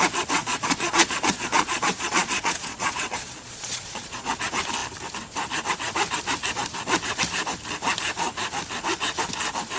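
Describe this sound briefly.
Saw-tooth back spine of a SOG SOGfari 13-inch machete sawing back and forth through a fallen tree limb: a continuous rasp of teeth in wood, stroke after stroke, with a few short pauses.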